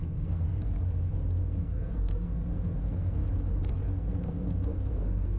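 Steady low rumble of wind buffeting the microphone while cycling, mixed with bicycle tyre noise on the pavement, with a few faint ticks.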